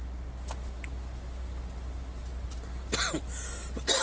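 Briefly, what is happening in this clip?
Scania K440 coach engine idling with a steady low drone, heard from inside the bus.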